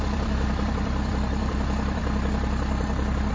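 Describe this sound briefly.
Mack LE garbage truck's diesel engine idling steadily.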